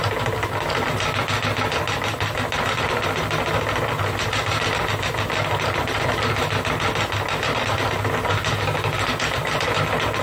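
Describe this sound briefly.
Wooden spinning wheel running steadily under the treadle, its flyer and bobbin whirring with a fast, even clatter as yarn is spun.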